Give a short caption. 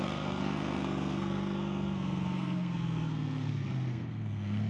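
Off-road 4x4 engine revving hard under load, its pitch rising and falling.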